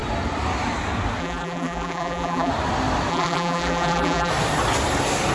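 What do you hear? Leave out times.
V/Line coach's diesel engine running as the coach drives in and pulls alongside, growing steadily louder as it approaches.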